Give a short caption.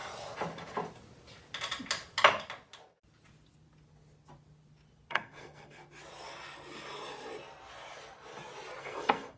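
A wooden block rubbed and slid across a router table's insert plate and the tabletop around it, checking that the plate sits level and the block doesn't catch at the edges. Scraping strokes with a few knocks.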